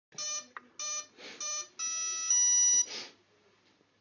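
Brushless RC motor and ESC start-up beeps as a LiPo battery is plugged in: three short beeps, then two longer tones at different pitches, the last one the loudest. These are the tones an ESC plays through the motor windings to show that power is on and it is arming.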